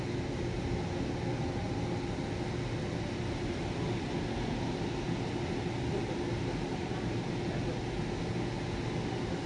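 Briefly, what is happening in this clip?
Breda P2550 light-rail car heard from inside, running with a steady rumble of wheels on rail and a constant hum, slowing as it rolls into a station platform.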